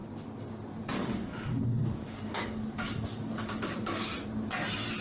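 Kitchen utensils clattering against dishes and a pan: several sharp clinks, the loudest near the end, over a steady low hum.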